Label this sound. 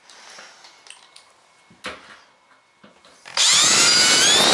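drill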